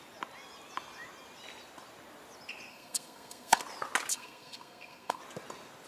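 Tennis ball bounced a few times on a hard court, then a serve struck hard with the racket, a sharp crack about three and a half seconds in that is the loudest sound, followed by a few further ball impacts.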